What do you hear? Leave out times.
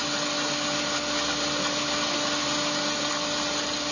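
Small electric grain mill running steadily, grinding dried corn kernels into meal: a constant motor hum under an even grinding hiss.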